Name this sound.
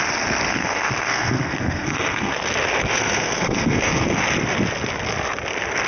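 tarp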